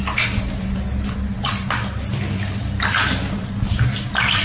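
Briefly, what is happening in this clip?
Water splashing and dripping in short, irregular bursts as a wet baby monkey is washed by hand with water from a plastic dipper, over a steady low hum.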